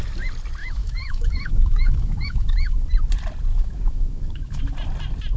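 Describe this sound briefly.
A duck calling repeatedly, a quick run of about eight short calls, as it is caught by hand in a muddy pond, with water splashing and sloshing around it.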